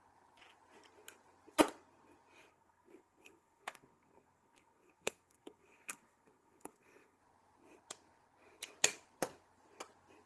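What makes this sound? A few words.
hands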